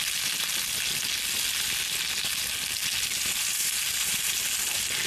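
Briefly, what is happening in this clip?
Whole shrimp frying in hot oil in a clay pan over a wood fire: a steady sizzle that swells and eases by turns. A few low thumps are heard along with it.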